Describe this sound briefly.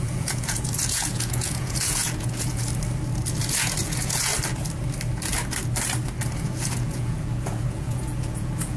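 Foil wrappers of 2017 Donruss Optic baseball card packs crinkling and tearing as gloved hands open them, in irregular bursts over a steady low hum.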